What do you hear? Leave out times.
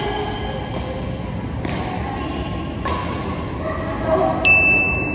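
Badminton play on an indoor court.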